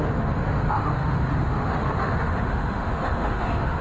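Steady low rumble with faint voices now and then.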